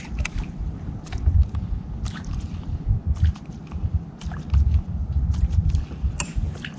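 Water sloshing and dripping around a kayak, with scattered small clicks and ticks over an uneven low rumble; one sharper click stands out near the end.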